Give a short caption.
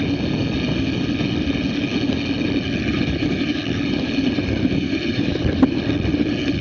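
Mountain bike riding down a dirt forest trail, heard from a bike-mounted action camera: steady tyre rolling noise and rattle with a continuous high whirr over it, and occasional small knocks from roots and rocks.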